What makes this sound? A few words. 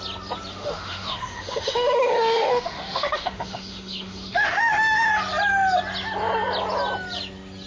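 rooster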